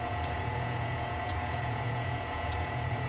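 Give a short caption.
KitchenAid Classic stand mixer running, its flat beater working thick peanut butter cookie dough as flour is added a little at a time.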